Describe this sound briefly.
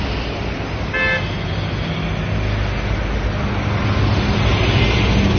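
Heavy diesel trucks driving past one after another.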